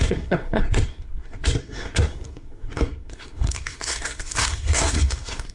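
Plastic trading-card pack wrapper crinkling and tearing as it is handled, with sharp snaps and clicks of cards scattered throughout.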